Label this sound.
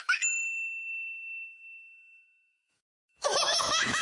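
baby laughter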